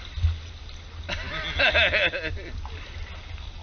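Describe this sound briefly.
Inflatable canoe being paddled through still water, heard as a low muffled rumble through a waterproof camera housing.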